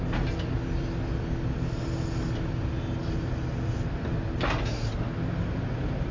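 Cummins 6.7 turbo diesel of a Freightliner rollback tow truck idling steadily, with the power take-off engaged to run the hydraulic wheel lift. A brief hiss comes about four and a half seconds in.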